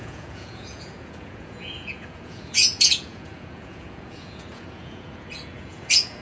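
Lovebirds giving short, shrill, high-pitched chirps: two in quick succession about three seconds in and another about six seconds in, with a few fainter chirps between.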